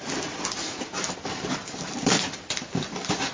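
Corrugated cardboard box being opened by hand: flaps rustling and scraping as they are pried up, with one sharp, louder crack about two seconds in.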